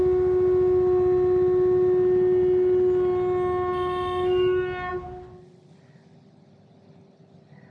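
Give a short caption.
An intro sound: a swelling rumble.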